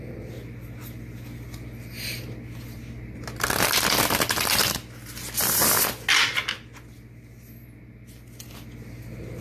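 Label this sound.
playing cards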